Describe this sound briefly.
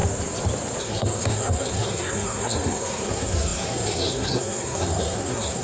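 Steady high-pitched drone of crickets or similar insects.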